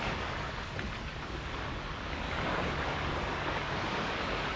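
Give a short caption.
Sea water rushing and splashing around a sailboat under way, with wind buffeting the microphone.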